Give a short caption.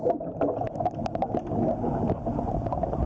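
Underwater noise picked up through a camera housing as a diver works along a boat hull: a continuous rumbling, gurgling wash of bubbles and movement against the hull.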